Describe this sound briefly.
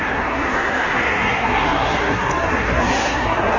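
Road traffic on a city street.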